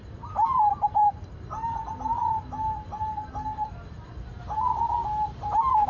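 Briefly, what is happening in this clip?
Zebra dove (perkutut) singing.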